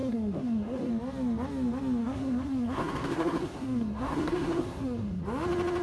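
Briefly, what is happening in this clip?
Motorcycle engines, a Suzuki Hayabusa's among them, revved hard in quick repeated throttle blips, the pitch sweeping up and dropping back again and again.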